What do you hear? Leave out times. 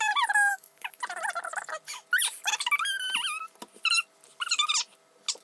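A baby babbling and squealing: short, high, wavering cries.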